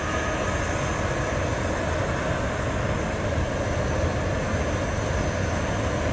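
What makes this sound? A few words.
jet engine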